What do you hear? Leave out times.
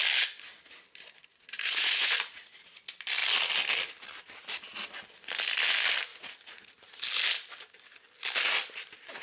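Wide black hook-and-loop (Velcro) tape being pulled apart by hand from the side, again and again.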